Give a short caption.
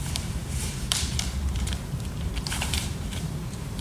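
Bare feet stepping, pivoting and sliding on a glossy wood floor.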